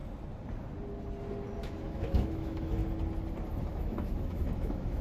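Steady low rumble of metro station machinery and rail noise, with a sharp knock about two and a half seconds in and a faint steady whine through the middle.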